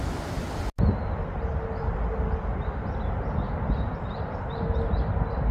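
Outdoor ambience with wind rumbling on the microphone. After a brief dropout about half a second in, faint high bird chirps repeat irregularly, a few each second.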